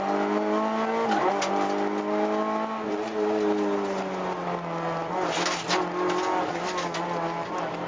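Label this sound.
rally car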